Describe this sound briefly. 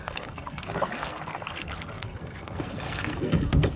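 Kayak paddle strokes dipping and splashing in calm water.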